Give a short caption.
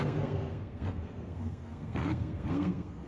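Monster truck's supercharged V8 revving hard in short rising-and-falling bursts.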